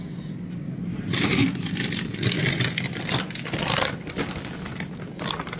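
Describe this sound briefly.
Frozen-food packaging rustling and crinkling, with knocks, as things are moved about in a freezer.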